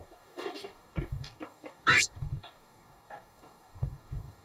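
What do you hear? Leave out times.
Guinea pigs scampering and hopping on a fleece bed.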